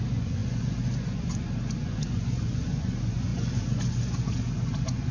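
A steady low rumble with a few faint clicks. Near the end a brief high-pitched chirping call comes in.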